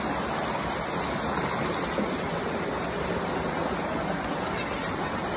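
Steady rush of water from a waterfall stream flowing over rocks.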